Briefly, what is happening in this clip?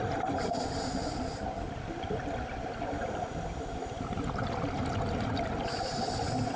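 Scuba diver breathing through a regulator underwater: a short hiss on each breath in.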